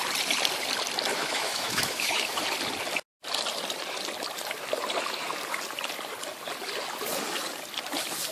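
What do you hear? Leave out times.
Kayak paddles dipping and splashing in river water, with water trickling and lapping against the inflatable hull.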